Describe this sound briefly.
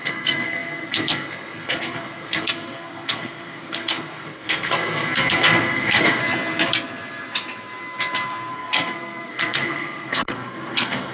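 Belt-driven mustard oil expeller running.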